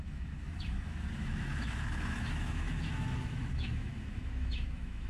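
A car driving slowly up and pulling in, its engine and tyres a low steady rumble. Faint short high chirps come about once a second.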